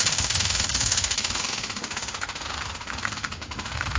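Sailboat's engine running at idle, a steady low rumble, with light rapid clicking starting about halfway through.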